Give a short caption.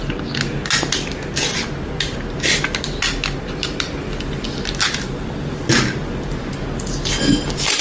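Utility knife cutting through packing tape on a cardboard tube, with irregular short scrapes and clicks as the blade slits the tape and the tape is pulled open.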